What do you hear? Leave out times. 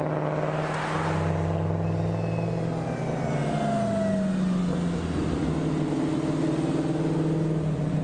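Car engines accelerating and revving as they drive past, the engine pitch climbing and dropping again several times.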